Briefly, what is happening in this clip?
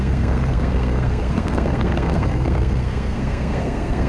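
Motorcycle engine running while riding, its note rising and falling several times with speed and gear changes, under a steady rush of wind on the microphone.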